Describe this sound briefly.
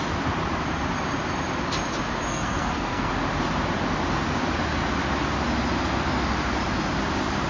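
Steady city road-traffic noise, an even wash of sound with no single vehicle standing out.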